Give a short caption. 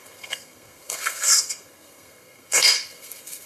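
Light handling sounds at a stainless steel stand mixer bowl as cookie dough is pulled out by hand: a short scrape.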